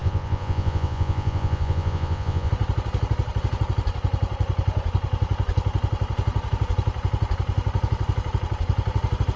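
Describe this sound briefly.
Portable bandsaw mill's gasoline engine idling steadily.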